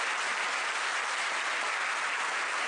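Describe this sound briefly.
Large audience applauding.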